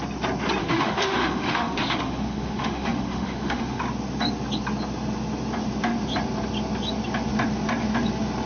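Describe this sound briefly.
Hitachi Zaxis crawler excavator's diesel engine running steadily as the machine travels on its steel tracks.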